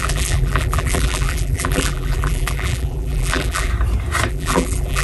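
Plastic spoon scraping and tapping in a small plastic tub as a child stirs candy slime mix: a run of faint, irregular clicks and scrapes.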